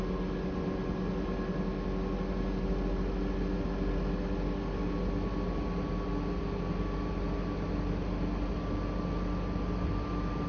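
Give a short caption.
Scania K230UB bus's rear-mounted diesel engine and ZF automatic gearbox under way, heard from the rear seats of the passenger saloon: a steady low drone with whining tones that slowly rise in pitch.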